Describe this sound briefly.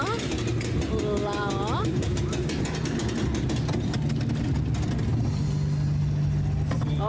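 Small roller coaster car running along its track.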